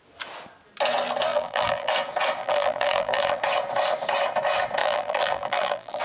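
TIG welding arc on sheet steel: a steady hiss that pulses about three times a second. It starts about half a second in and cuts off just before the end.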